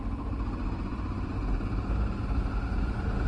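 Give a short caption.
Motorcycle engine running steadily on the move, with wind and road noise.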